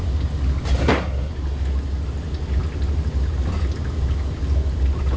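Restaurant kitchen noise: a steady low hum under an even hiss, with one sharp clatter about half a second in.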